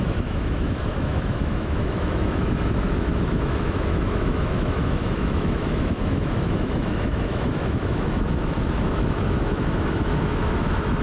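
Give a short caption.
Steady engine and road noise from a vehicle driving along, its engine note drifting up and down a little.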